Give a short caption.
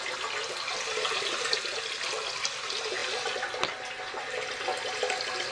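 Toilet tank refilling after a flush: a Fluidmaster 400A fill valve running with a steady rush and hiss of water into the open tank and bowl.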